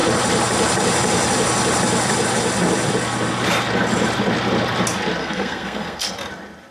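Metal lathe running under a light final turning cut with a carbide tool: steady motor hum and cutting noise with a high whine. About three and a half seconds in there is a click and the whine stops; the motor hum ends shortly after and the machine runs down to quiet, with another click before it dies away.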